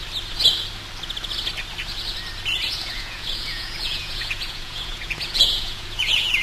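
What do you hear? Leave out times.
Eurasian coot chicks peeping: a near-continuous stream of short, thin, high-pitched calls, several chicks overlapping.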